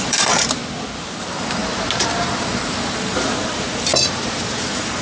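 Plastic screen bezel of an Asus X540 laptop being pressed back onto the lid, its clips snapping into place: a cluster of sharp clicks at the start, two small clicks about two seconds in, and another click about four seconds in.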